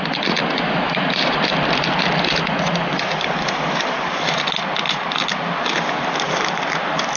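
Plastic ramen sachet crinkling in the hands and being torn open, a run of irregular sharp crackles with a few louder snaps, over a steady rushing noise.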